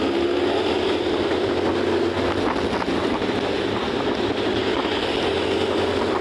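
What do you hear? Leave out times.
Motorcycle ridden through city traffic.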